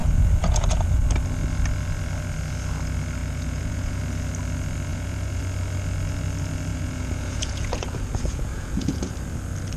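Steady low rumble of water and air around a plastic pedal kayak, with a few faint clicks and knocks of fishing gear being handled, about half a second in, around seven and a half seconds in and near the end.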